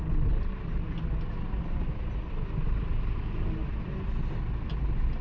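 Car engine and road noise heard from inside the cabin while driving: a steady low rumble with a few faint clicks.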